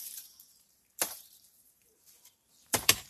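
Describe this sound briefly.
Machete chopping into thorny bush branches.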